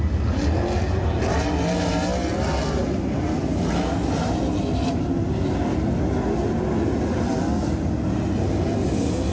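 Sprintcars racing on a dirt track: several engines rise and fall in pitch as they go on and off the throttle, over a loud, steady low rumble.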